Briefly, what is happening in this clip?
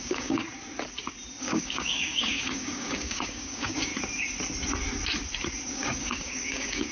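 Insects droning steadily at a high pitch, with many scattered clicks and knocks and a few short calls mixed in.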